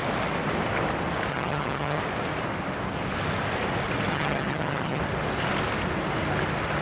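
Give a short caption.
A passing cargo ship's engine droning steadily and low under wind buffeting the microphone and the wash of sea water.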